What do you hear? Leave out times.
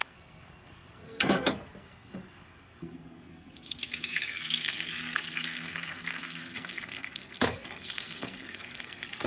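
Light clicks and clinks of kitchenware, with a run of quick clicks and one louder knock.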